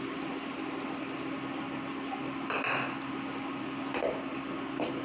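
A bowl and spoon knocking and clinking against a non-stick frying pan as ginger-garlic-chilli paste is scraped in: a clatter about two and a half seconds in, two quick knocks a little later and one more near the end. Under it runs the steady hum of an induction cooktop.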